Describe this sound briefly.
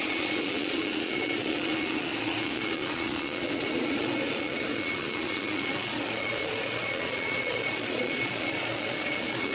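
Craftsman 10-gallon, 6-horsepower wet/dry shop vac running steadily as a blower, its hose connected to the exhaust port, with air rushing from the nozzle. A steady high motor whine sits over a lower hum and the rush of air.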